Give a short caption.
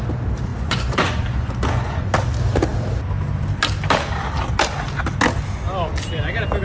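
Skateboard wheels rolling on smooth concrete with a steady low rumble. Many sharp wooden clacks sound over it, from the board popping, hitting and sliding on a concrete ledge, and landing.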